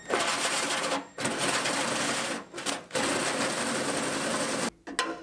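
Milwaukee cordless drill driving a hole saw as it cuts a round hole through a car's fender panel. It runs loud and steady with a few brief pauses and stops shortly before the end.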